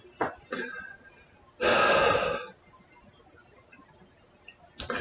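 A man's audible breath, a short rush of air about two seconds in, with a few faint mouth clicks around it.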